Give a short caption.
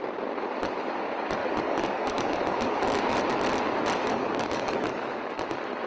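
Fireworks display.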